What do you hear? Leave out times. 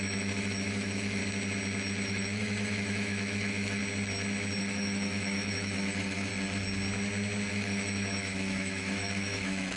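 Tricopter's three electric motors and propellers buzzing steadily in flight, heard from its onboard camera, with the pitch wavering as the throttle changes.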